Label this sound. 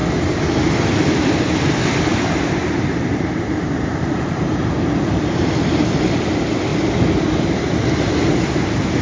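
sea waves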